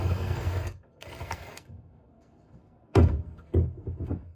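Cordless impact driver running 10 mm mirror-mount nuts loose in two short bursts of rapid hammering. A few loud knocks follow near the end.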